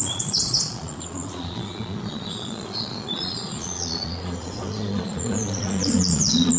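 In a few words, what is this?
bird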